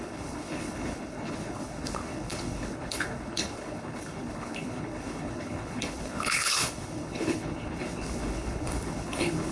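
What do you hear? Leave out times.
Close-miked eating by hand.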